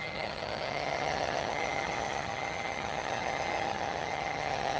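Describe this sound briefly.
RC hooklift truck's hydraulic pump running in a steady whine as the hook arm lifts a roll-off container, cutting out and starting up again several times. A warning beeper sounds in regular beeps throughout.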